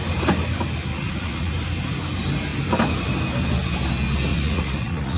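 Mitsubishi Mirage engine idling with a steady low hum, with two short sharp clicks about half a second and two and a half seconds in.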